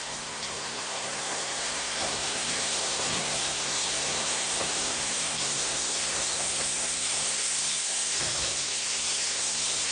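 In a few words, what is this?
steam locomotive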